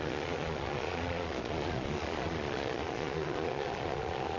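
Demolition derby trucks' engines revving hard as they push against each other in mud, several engine pitches wavering up and down over a steady rumble.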